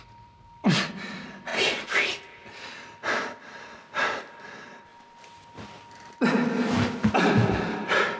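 A man gasping for breath during a panic attack: about five sharp gasps spaced a second or so apart, then louder, longer groaning breaths near the end.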